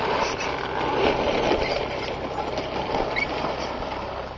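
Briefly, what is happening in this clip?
Radio-controlled Tamiya Scania R620 model truck driving over gravel: the drive motor and gearbox whine while the tyres crunch on loose stones.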